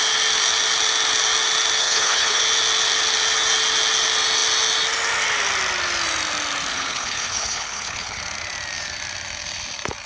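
Electric angle grinder grinding a metal bar with a steady high whine; about five seconds in the grinding stops and the motor winds down, its pitch falling slowly as the disc spins down. A single sharp knock near the end.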